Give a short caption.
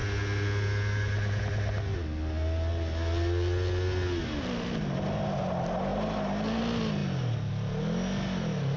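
Onboard engine sound of an open-wheel formula-style race car driving a cone slalom: the revs rise and fall over and over with throttle and lifts.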